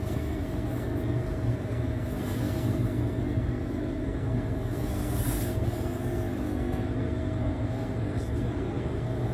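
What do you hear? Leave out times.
Passenger train running, heard from inside the carriage.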